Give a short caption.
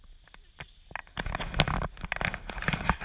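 Crackling and low rumbling on the camera microphone, which sounds like wind buffeting and rubbing on the mic, with dense irregular clicks.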